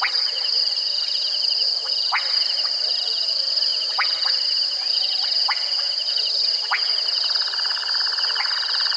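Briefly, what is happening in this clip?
Nocturnal chorus: insects trilling steadily at a high pitch.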